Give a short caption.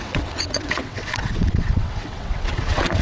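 Outdoor wind rumbling on the microphone, with many scattered small clicks and crackles and no single loud bang.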